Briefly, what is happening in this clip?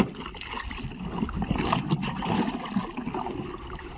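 Water splashing and sloshing.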